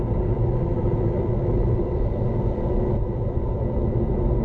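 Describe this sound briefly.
Steady rumble of wind buffeting an action camera's microphone on a road bike riding at speed, mixed with tyre noise on asphalt and a faint steady hum.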